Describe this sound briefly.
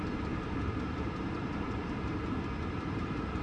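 Chinese diesel heater running at full power, its exhaust fitted with an Eberspacher silencer: a steady low rumble with a faint steady whine above it. The silencer gives a slightly less high-pitched sound, about 66 dB at a metre.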